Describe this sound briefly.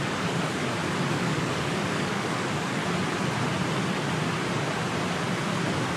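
Steady, even rushing noise with no clear pitch and no breaks or events.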